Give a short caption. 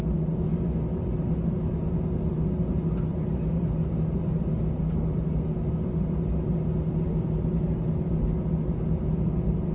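Cabin noise of an Airbus A321-211 taxiing, its CFM56 engines running: a steady low hum over an even rumble.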